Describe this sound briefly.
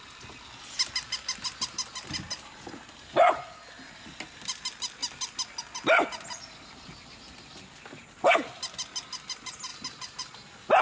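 A golden retriever puppy barking.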